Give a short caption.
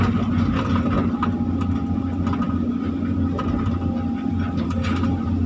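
Volvo excavator's diesel engine running steadily under load, heard from inside the operator's cab, with a steady whine over it as the boom swings. A few knocks and rattles.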